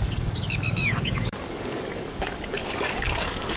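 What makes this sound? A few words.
birds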